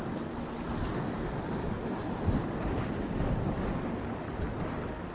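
Waves washing and breaking against the jetty rocks, mixed with wind buffeting the microphone: a steady, loud rush of noise.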